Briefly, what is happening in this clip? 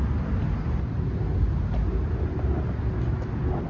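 Steady low outdoor background rumble with a faint hiss, of the traffic-noise kind.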